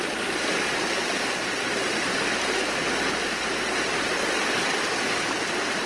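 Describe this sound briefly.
Shallow, rocky forest stream rushing through rapids, a steady, unbroken rush of water.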